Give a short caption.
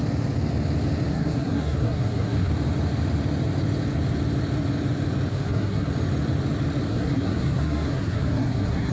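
Several school bus engines idling together, making a steady low drone with an even hum above it.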